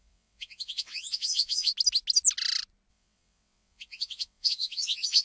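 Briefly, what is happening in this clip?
A canary singing: long phrases of fast, high trills and chirps.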